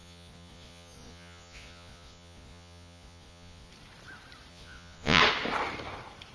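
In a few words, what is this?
rock impact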